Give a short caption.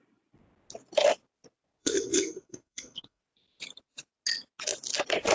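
Scattered noises from unmuted participant microphones on a video call.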